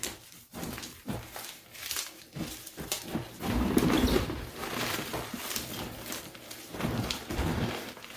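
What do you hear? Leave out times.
Hands crushing and crumbling Picsil gym chalk, plain and dyed, in a box of loose chalk powder: dense, irregular crunching and crackling of breaking chunks, with softer powdery rubbing between squeezes.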